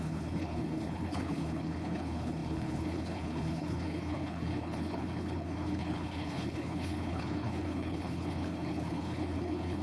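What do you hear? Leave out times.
Hydraulic breaker on a Bobcat MT52 mini track loader hammering concrete, over the loader's diesel engine running.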